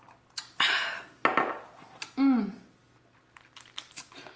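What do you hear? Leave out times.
Close-miked eating sounds of a person working through a seafood boil.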